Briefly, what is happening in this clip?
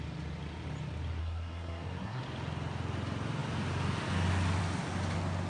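Road traffic passing close by: motorcycles and motorcycle tricycles running past.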